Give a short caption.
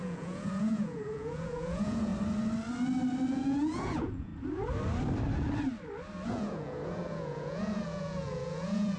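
Five-inch FPV quadcopter's brushless motors and propellers whining, heard from the camera on the drone, the pitch rising and falling constantly with the throttle.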